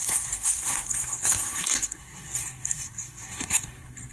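Paper banknotes being handled and stacked on a table: soft rustling and shuffling, with a sharp crisp snap about two seconds in and a smaller one near the end.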